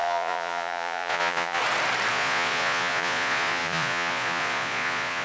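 Audience applauding, loudest at the start and fading away gradually.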